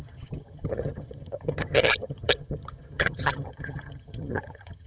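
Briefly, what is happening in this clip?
Water rushing and churning around an underwater camera as a diver swims, with many irregular sharp clicks and knocks.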